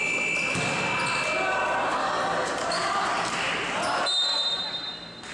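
A referee's whistle blown in a long steady blast at the start and again briefly near the end, over shouting voices and a bouncing basketball in a large gymnasium hall.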